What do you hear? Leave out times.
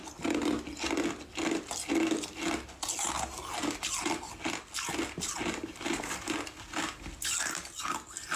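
Frosted chunks of ice being bitten and chewed: a fast, dense run of sharp, brittle crunches.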